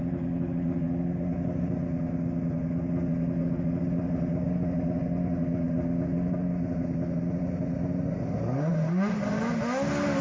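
Ford Escort race car's engine idling steadily at the start line, then near the end its revs climb sharply as it launches, with a brief dip and a second climb.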